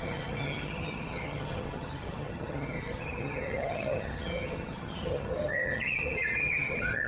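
Birds chirping and calling over a steady background hiss, the short notes becoming louder and more frequent in the second half.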